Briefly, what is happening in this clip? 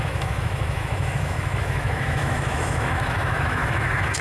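Queensland Rail BB18¼ class steam locomotive approaching over a steady low rumble, its rush growing louder.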